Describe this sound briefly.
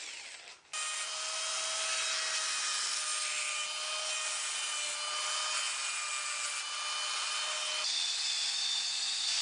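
Power tools working steel in three steady runs. First a drill press drilling a steel piece held in a vise, with a steady hum.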